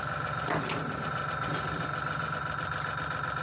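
Airbrush air compressor running with a steady hum and a thin steady whine. A sharp click comes about half a second in, with a smaller one just after, as an airbrush and its hose are handled on the work mat.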